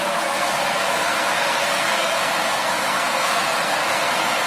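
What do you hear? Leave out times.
Cartridge start of an F-4F Phantom II's General Electric J79 turbojet.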